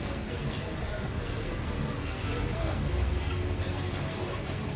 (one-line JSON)
{"title": "bal poussiere, abidjan 1988", "description": "enregistré sur le tournage de bal poussiere dhenri duparc", "latitude": "5.35", "longitude": "-4.00", "altitude": "38", "timezone": "Europe/Berlin"}